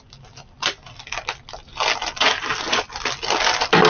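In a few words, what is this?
plastic bag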